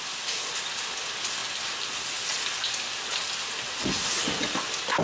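Light, crackly patter of table salt being sprinkled from a canister onto raw turkey pieces in a plastic bowl, over a faint sizzle from the stove. A soft knock sounds near the end.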